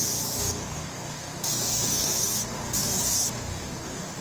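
A pressure sprayer's hose nozzle hissing out a mist spray in three bursts: one cuts off under a second in, a longer one runs from about one and a half seconds in, and a short one follows. A steady low engine hum runs underneath.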